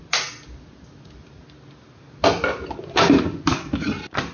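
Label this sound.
plastic bowl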